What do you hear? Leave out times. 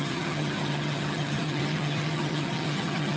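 Potato perkedel (fritters) sizzling in hot oil in a frying pan over a steady low hum.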